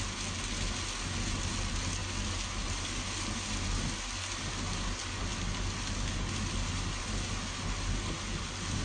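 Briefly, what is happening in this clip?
Heavy rain on a car driving on a wet highway, heard from inside the cabin: a steady rush of rain and tyre spray over a constant low rumble from the car.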